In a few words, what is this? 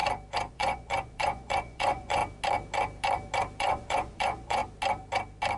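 ticking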